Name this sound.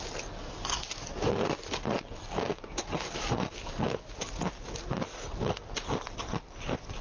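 ice chewing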